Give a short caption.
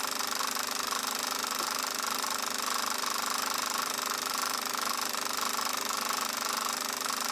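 Film projector running: a steady, rapid mechanical clatter with a constant hum.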